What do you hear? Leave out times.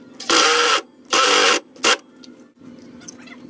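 Cordless drill driving screws into wood in bursts.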